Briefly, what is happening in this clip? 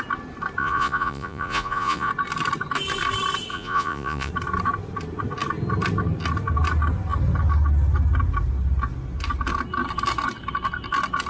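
Bicycle ticking and rattling as it rolls along: a dense, fast clicking that drops out now and then.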